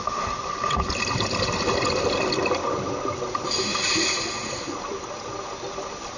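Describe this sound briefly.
Scuba diver breathing through a regulator underwater.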